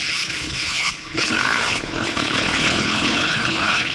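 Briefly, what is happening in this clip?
Motocross bike engine ridden hard, its pitch rising and falling with throttle and gear changes, heard from a camera on the bike with wind rushing over the microphone.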